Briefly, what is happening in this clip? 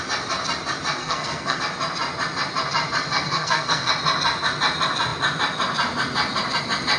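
OO gauge model freight train of small open wagons running along the track, with a fast, even rhythmic clatter of wheels on the rails.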